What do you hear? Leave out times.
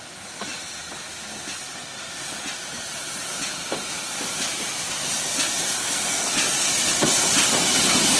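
Steam train hauled by 9351, a GWR-design 2-6-0 Mogul, approaching and drawing into a station, growing steadily louder as it nears.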